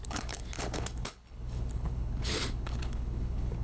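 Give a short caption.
Scissors cutting into a stiff plastic clamshell blister pack while hands work it open: irregular sharp snips, clicks and crackles of the hard plastic.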